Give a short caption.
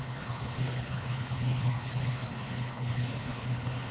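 Double-stack intermodal freight train rolling past, its container well cars making a steady rumble of wheels on rail over a low hum.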